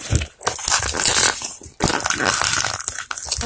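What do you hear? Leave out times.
Paper wrapping of a small gift package being torn open by hand: irregular crinkling and rustling with several sharp rips.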